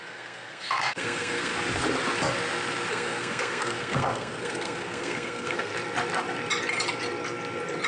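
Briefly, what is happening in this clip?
Metal chopsticks and a lid clinking and scraping against a thin aluminium ramyeon pot, a few sharp clinks over a steady hiss, in short sections that start and stop abruptly.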